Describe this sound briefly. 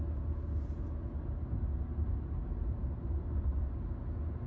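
Steady road and engine noise heard inside a car's cabin at highway speed.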